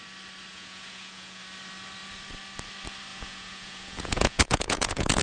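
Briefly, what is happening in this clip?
Suzuki GSX-R 750 SRAD's inline-four engine cruising at steady revs, a constant hum under wind noise.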